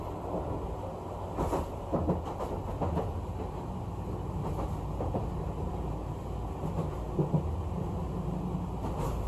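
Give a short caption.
Chikuho Electric Railway 3000-series electric train running along the line, heard from inside the car.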